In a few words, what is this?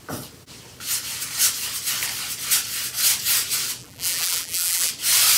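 paintbrush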